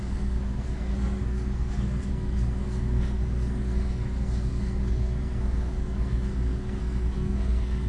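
Steady low room hum with a faint steady tone over it, and light, faint ticks through the first half or so.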